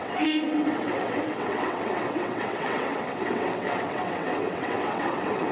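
Railway station platform noise: a steady din of trains, with a brief pitched tone about half a second in.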